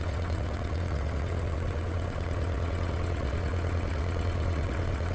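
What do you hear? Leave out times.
International B275 tractor's four-cylinder diesel engine idling steadily.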